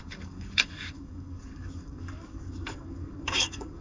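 A few sharp clicks and light knocks of small objects being handled, with a short scrape or rustle about three and a half seconds in.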